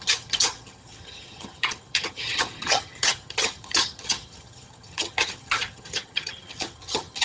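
A tarot deck shuffled by hand: a run of irregular sharp clicks and slaps of cards, several a second, with short pauses.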